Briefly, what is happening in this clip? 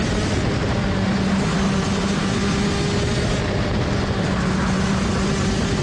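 Rotax Max DD2 kart's 125cc two-stroke engine running at high revs, heard onboard. Its pitch holds fairly steady.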